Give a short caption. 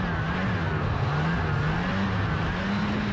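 Fan-cooled two-stroke Lynx snowmobile engine under way.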